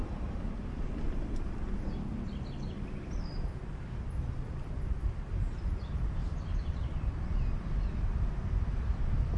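Wind rumble on a bicycle-mounted action camera's microphone, mixed with tyre noise as the bike rolls along a cracked cycle lane. A few short high chirps come about two seconds in and again around six seconds.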